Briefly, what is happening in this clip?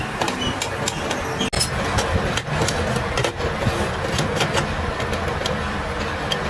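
Assembly of a fries cutter: scattered metallic clinks and light hammer taps on the cast aluminium frame and steel rods, over steady workshop background noise.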